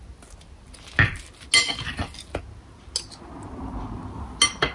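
Knife and fork cutting through a stack of pancakes, with several separate clinks of metal cutlery against a plate.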